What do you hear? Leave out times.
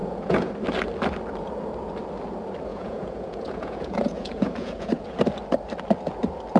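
Footsteps on a cobbled street, heard as a run of short knocks.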